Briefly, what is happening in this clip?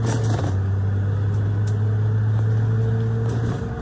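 Double-decker bus heard from inside: the engine and road noise of the bus running at speed.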